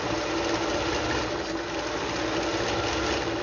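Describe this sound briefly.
Sewing machine running steadily, stitching free-hand machine embroidery on fabric in a hoop.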